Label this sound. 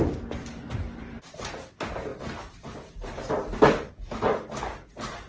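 jumping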